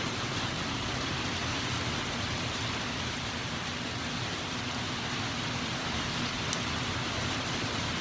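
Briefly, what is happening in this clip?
Steady, even hiss of a thunderstorm, like rain falling, with no distinct thunder claps.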